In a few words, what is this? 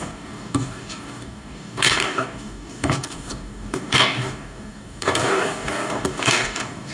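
pens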